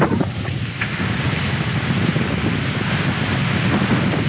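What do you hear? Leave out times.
Wind buffeting the microphone over the rush and splash of a Leopard 45 sailing catamaran's foaming wake as it sails along at speed.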